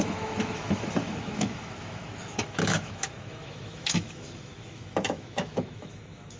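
Irregular metallic clinks and knocks of hand tools against car bodywork, about a dozen sharp strikes, the loudest about two and a half and three and a half seconds in.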